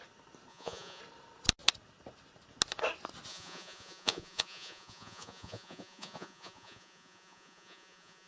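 Cats playing on a carpet: soft scuffling and patter of paws, broken by a few sharp clicks and knocks, the loudest two close together about two seconds in.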